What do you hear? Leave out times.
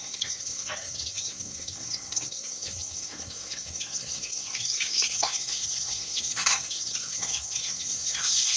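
Stuffed okra frying in hot oil with mustard seeds.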